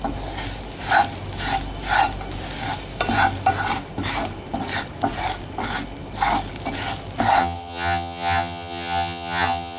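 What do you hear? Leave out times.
Wooden spatula stirring and scraping freshly grated coconut around a non-stick pan in quick repeated strokes, over a steady soft sizzle as the coconut's water cooks off.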